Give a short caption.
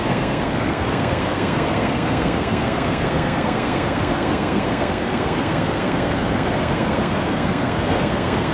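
Steady, unbroken rush of water pouring down a waterfall.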